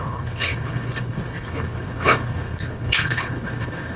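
A person quietly chewing a mouthful of bread topped with lasagna and pomegranate seeds, with a few faint crunchy clicks, the clearest about three seconds in.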